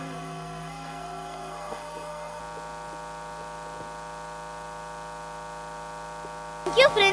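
Steady electrical mains hum with a buzz of overtones, the kind a public-address sound system gives off between items. About six and a half seconds in, a voice breaks in over it.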